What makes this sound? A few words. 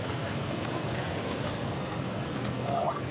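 fish splashing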